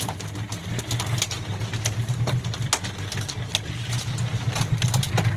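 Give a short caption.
Fishing boat's engine idling steadily, with sharp clicks and knocks scattered over it as the wire-mesh fish trap is shaken out and handled.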